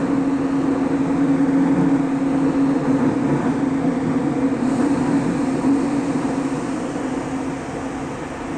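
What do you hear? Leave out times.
Nagoya subway 3000 series train running between stations, heard from inside the car: a continuous rumble of wheels on rail with a steady hum that swells and eases as it goes.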